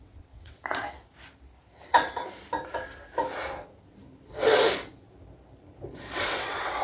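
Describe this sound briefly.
A man's forceful exhalations through the mouth with the effort of dumbbell lateral raises.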